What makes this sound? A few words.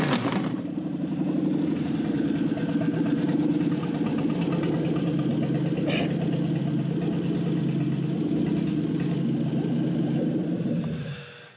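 car engine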